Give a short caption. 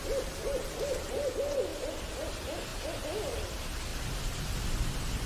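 Owl hooting.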